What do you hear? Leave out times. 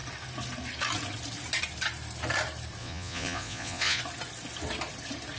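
Tap water running into a stainless steel sink while metal twist-off jar lids are rinsed, clacking against each other and the sink again and again.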